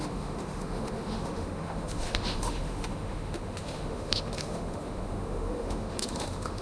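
Close-miked chewing of a mouthful of spicy instant noodles: quiet, wet mouth sounds with many small clicks and smacks scattered throughout.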